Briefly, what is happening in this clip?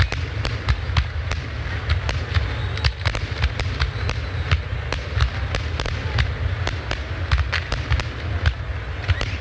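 Aerial fireworks display: a dense, continuous barrage of shells bursting with bangs and crackles over a deep rumble.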